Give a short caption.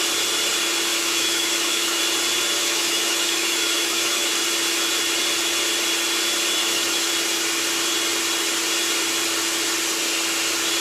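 Electric food processor running steadily, its blade chopping a wet falafel mixture of chickpeas, parsley, cilantro and onion into paste. A constant motor whine that does not change pitch.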